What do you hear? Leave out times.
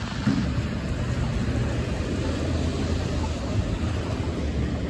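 Street traffic on a wet, slushy road: a steady low rumble of passing vehicles and tyre noise.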